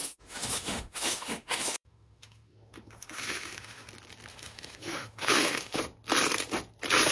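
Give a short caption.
Hands squeezing and kneading slime: dense crackling and popping clicks as trapped air bursts, with sticky squelches.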